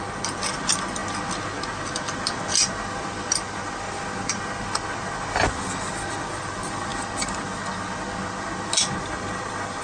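Small clicks and taps of a clear plastic window insert being handled and pressed into the diecast body of a Matchbox Mercury Commuter model car. Two sharper clicks stand out, about three seconds in and near the end.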